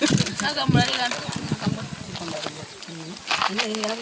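People talking in the background in unclear, untranscribed words, with a few light clicks.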